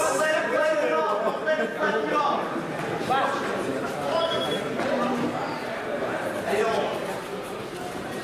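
Several people talking and calling out in a large sports hall, the voices overlapping and indistinct; they are loudest in the first few seconds.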